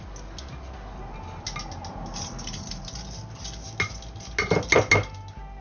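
Washed rice sliding and pattering out of a perforated stainless steel strainer into a metal pot, then the strainer knocked against the pot rim in a quick run of sharp, ringing metallic clanks about four seconds in to shake out the last grains.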